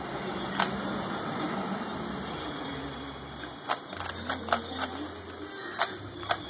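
Rubik's cube being turned by hand: irregular sharp plastic clicks as the layers snap round, one early and then a quick run of them in the second half.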